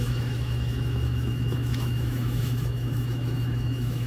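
Steady low hum with a thin, faint high-pitched whine: room tone, with no clear sound of the brush.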